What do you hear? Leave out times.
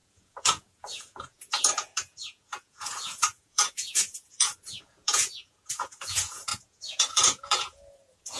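Spanner working the mounting nuts on a Taiga-214 chainsaw while a cut-off disc attachment is bolted on: irregular metallic clicks and clinks, with a few dull knocks.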